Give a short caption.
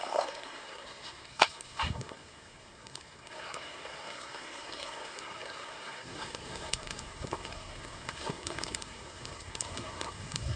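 Hands at work with clay dishes and utensils by a campfire, making scattered small clicks and knocks over the steady rush of a stream and the fire.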